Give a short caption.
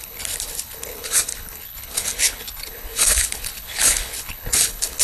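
Footsteps crunching and rustling through dry bamboo leaf litter and undergrowth, with irregular crackling of dry leaves and twigs underfoot.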